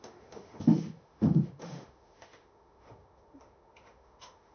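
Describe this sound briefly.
A cogged drive belt being pulled and levered by hand onto a milling machine's stepped pulleys: irregular knocks, scrapes and clunks.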